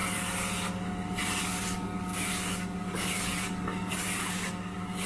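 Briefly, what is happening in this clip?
Truck-mounted carpet-cleaning machine running steadily while its vacuum draws through an upholstery extraction tool on a fabric couch cushion.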